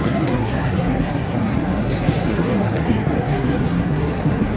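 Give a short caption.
Low, steady running noise inside a moving train carriage, with a few faint clicks.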